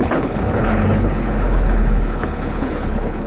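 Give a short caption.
Isuzu KB 300's four-cylinder turbodiesel running at low revs while the truck creeps slowly, heard from inside the cab.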